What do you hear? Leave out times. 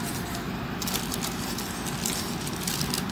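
Folded paper units of a 3D origami model rustling and crinkling as fingers push and adjust them, in irregular short scratchy clicks, over a steady low hum.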